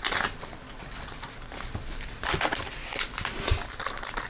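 Foil wrapper of a Japanese Pokémon card booster pack crinkling and tearing as it is pulled open by hand, in a series of short crackles.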